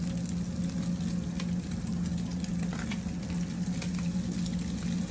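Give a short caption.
Chopped meat sizzling in oil on a steel flat-top griddle, over a steady low hum, with scattered light clicks of metal tongs against the griddle.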